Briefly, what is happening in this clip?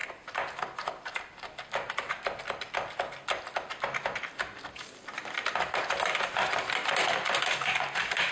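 Typing on an IBM point-of-sale keyboard.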